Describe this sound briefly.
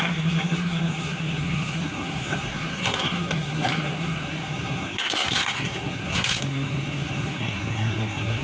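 Small metal parts of a dismantled diesel fuel injection pump clinking against one another and the metal basin as they are handled, in scattered sharp clicks and short rattling clusters. A steady low hum runs underneath.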